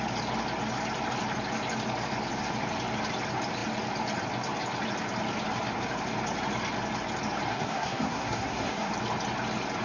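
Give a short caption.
Aquarium filter running: a steady, unbroken rush of circulating water in the fish tank.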